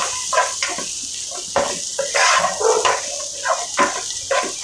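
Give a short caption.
Spatula stirring and scraping scrambled egg around a nonstick pan, a string of irregular scrapes and light taps over a steady faint frying sizzle.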